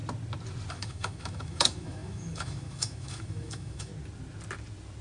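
Light, irregular plastic clicks and taps, with one sharper click about one and a half seconds in, as a laptop's speaker assembly is pressed and seated into a new plastic palm-rest (C panel).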